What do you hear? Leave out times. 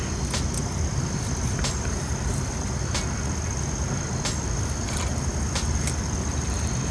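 Steady low outdoor rumble, with a few faint scattered clicks of fingers handling a jig and its soft-plastic craw trailer.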